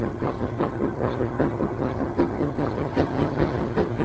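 A train running along the line, with a steady, even beat of about two and a half strokes a second.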